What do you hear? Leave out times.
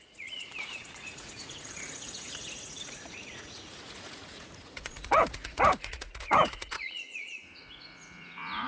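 Cattle mooing.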